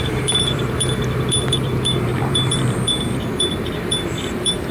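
A small metal bell tinkling in a run of short high pings, two to three a second, slowly getting fainter, over a low steady hum that stops about three seconds in.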